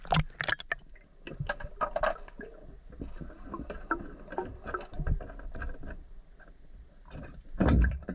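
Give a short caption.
Muffled underwater pool sounds as a swimmer goes under.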